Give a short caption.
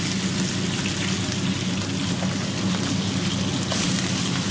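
Whitebait-and-egg fritters frying in oil in a non-stick pan, giving a steady, even sizzle.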